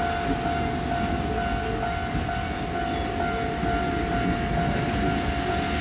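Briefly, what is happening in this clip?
Japanese railway level-crossing warning bell ringing continuously over the rumble of a passing train.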